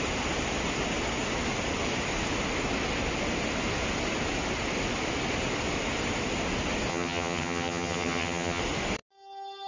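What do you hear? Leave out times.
Steady rush of a fast, rocky mountain stream.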